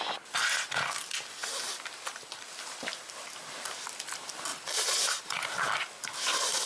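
A pug chewing and gnawing a chunk of squash, with wet mouth noises coming in repeated short, noisy bursts and a sharp click about a second in.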